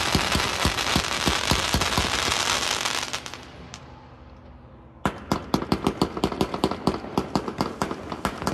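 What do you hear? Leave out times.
A 1.4G consumer fireworks cake firing.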